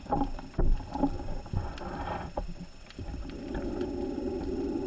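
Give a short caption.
Scuba diver breathing underwater through a regulator.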